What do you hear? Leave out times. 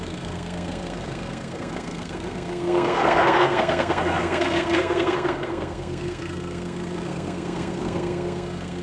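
Vibrating plate compactor's small engine running steadily, the plate vibrating against fresh asphalt with a constant hum.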